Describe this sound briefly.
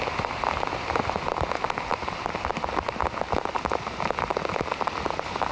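Heavy rain pouring onto a flooded road: a steady, dense hiss made of countless drops striking the standing water and pavement.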